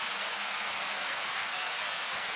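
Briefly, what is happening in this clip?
Small mountain waterfall rushing down a rock face.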